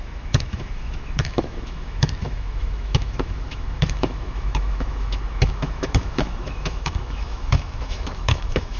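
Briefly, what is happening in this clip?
A football being juggled.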